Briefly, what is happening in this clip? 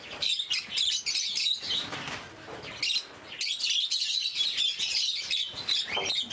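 A flock of rosy-faced lovebirds chattering and squawking, with wings flapping as birds take off and flutter.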